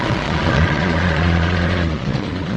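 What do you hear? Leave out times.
Kioti's engine running just after starting, idling with a steady low note.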